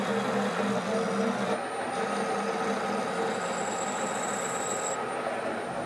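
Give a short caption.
Bridgeport milling machine running, its carbide end mill taking a light skim cut along the edge of a locomotive crosshead.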